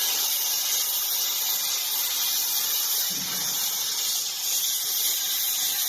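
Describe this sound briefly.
CNC plasma cutting torch cutting a metal sheet: the plasma arc makes a steady, high-pitched hiss.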